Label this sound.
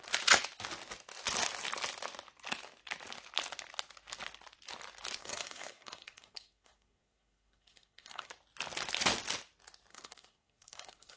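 crinkling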